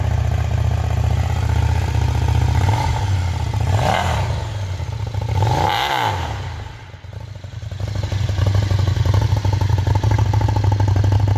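Brabus 1300 R's 1,301 cc V-twin running just after start-up, loud through its exhaust, revved twice, about three and a half and five and a half seconds in.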